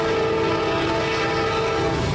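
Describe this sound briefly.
Norfolk Southern diesel locomotive's air horn sounding two long blasts for a grade crossing, a chord of several notes held steady.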